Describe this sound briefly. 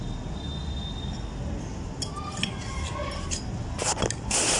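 Steel wrenches clicking and scraping on a brass ball valve as it is gripped and worked to unscrew its body.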